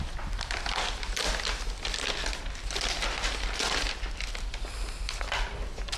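A sealed evidence bag being opened: irregular crinkling and rustling crackles of the bag's material as it is handled.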